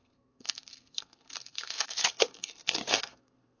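Foil wrapper of a 2016-17 Upper Deck Series 2 hockey-card pack crinkling and tearing as it is ripped open and handled: a rustling, crackling stretch starting about half a second in and dying away just before the end.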